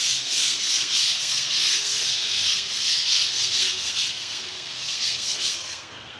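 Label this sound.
rubbing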